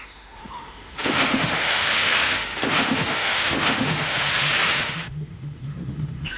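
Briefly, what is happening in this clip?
Jungle bird calls, short chirps and whistles, on an old film soundtrack.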